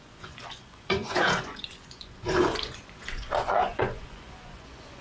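Slotted spoon stirring thick stew in a frying pan: a few faint, short wet squelches, spaced about a second apart.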